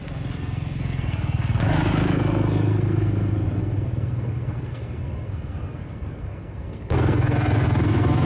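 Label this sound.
engine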